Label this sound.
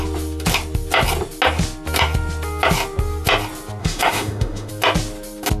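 knife chopping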